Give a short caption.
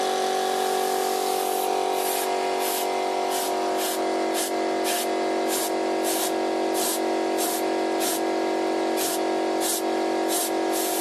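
A piston air compressor runs steadily while compressed air hisses from a blow gun into a burning intake manifold to fan the fire that burns out the carbon deposits.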